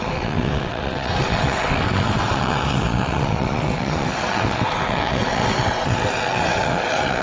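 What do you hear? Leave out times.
Turbine-powered scale model EC-145 helicopter with a Jakadowski Pro X turbine flying in, hovering and setting down: a steady turbine whine over the beat of the rotor blades.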